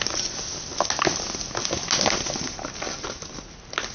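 A bag of flour crinkling in the hand as the flour is poured out into a bowl, with a few short crackles spread through.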